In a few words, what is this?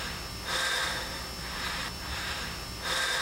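breathing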